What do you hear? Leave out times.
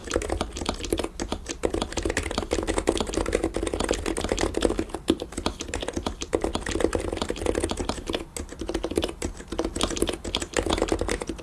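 Continuous typing on a Heavy-9 Topre-style keyboard with Deskey sliders and BKE-style rubber domes, GMK keycaps on a stainless steel plate.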